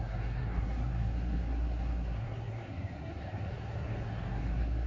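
Heavy truck engine idling steadily, with a low drone that dips briefly about halfway through.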